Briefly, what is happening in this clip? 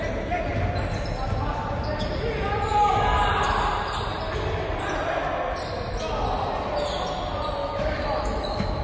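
A basketball bouncing on a hardwood gym floor during play, echoing in a large hall, with players' voices calling out over it.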